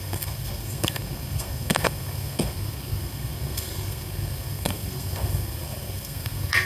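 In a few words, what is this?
touchscreen taps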